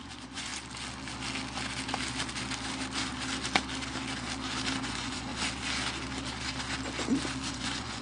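White packing paper crinkling and rustling as it is pushed and stuffed into a small cardboard box, over a steady low hum.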